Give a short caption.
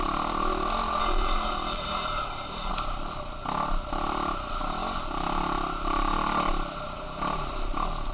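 Dirt bike engine running under load on a trail, the revs rising and falling as it is throttled on and off, with a few sharp clacks from the bike over rough ground.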